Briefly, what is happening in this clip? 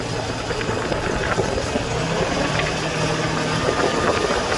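A boat's diesel engine running steadily over a continuous hiss.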